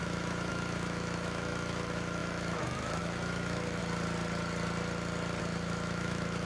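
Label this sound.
pressure washer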